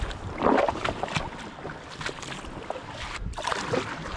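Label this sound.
paddle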